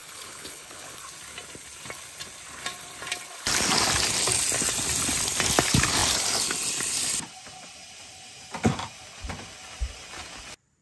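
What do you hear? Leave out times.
Water pouring onto freshly picked string beans in a metal basin while a hand stirs and rubs them, washing them.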